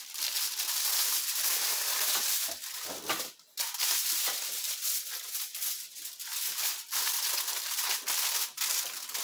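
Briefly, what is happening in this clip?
Aluminium foil crinkling and rustling as it is laid over a metal roasting pan and pressed down around the rim.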